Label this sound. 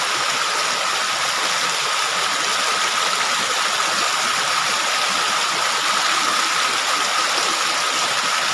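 stream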